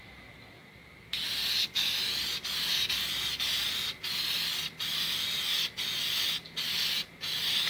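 Aerosol spray-paint can spraying in about eight hissing bursts separated by brief pauses, starting about one and a half seconds in and stopping shortly before the end.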